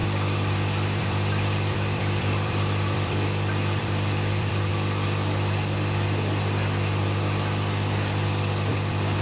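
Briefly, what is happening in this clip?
Aquarium pump humming steadily, a low electric hum over a faint even hiss.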